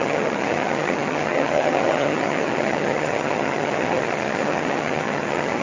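Shallow river running over rocks and small rapids: a steady wash of flowing water. Faint voices can be heard through it in the first couple of seconds.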